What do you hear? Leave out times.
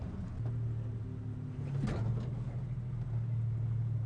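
Jeep Cherokee XJ engine running at crawling pace as the truck climbs over rock ledges, with a few sharp knocks from the truck or its tyres on the rock.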